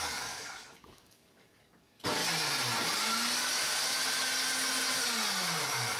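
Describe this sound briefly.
Ladyship countertop blender motor running.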